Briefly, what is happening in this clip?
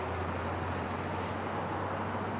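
Road traffic passing on a street.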